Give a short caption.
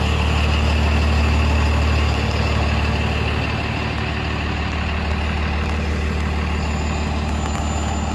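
A 2016 Freightliner M2 box truck's Cummins ISB 6.7 inline-six turbo diesel idling steadily.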